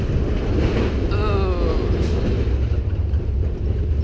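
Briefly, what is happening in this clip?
Mine-train roller coaster running along its track: a steady low rumble with rattling from the cars.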